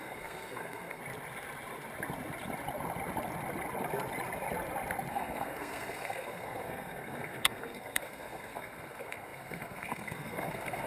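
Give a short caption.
Underwater scuba ambience.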